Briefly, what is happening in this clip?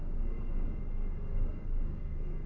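Steady low machinery rumble heard inside a stationary truck cab on a ferry's vehicle deck, with a faint steady high-pitched whine over it.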